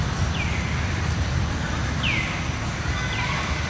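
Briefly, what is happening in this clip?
Outdoor woodland ambience: birds calling over a steady low rumble.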